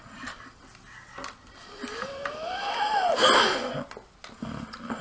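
A drawn-out wordless vocal sound, like a groan or hum, rises and then falls in pitch from about two seconds in and ends in a breathy puff. Light knocks and clicks of a drawing tablet being handled sound before and after it.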